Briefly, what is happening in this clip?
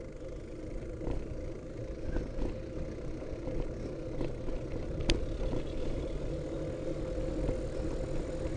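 Motor of the vehicle carrying the camera running steadily, heard with heavy low wind and road rumble on the microphone.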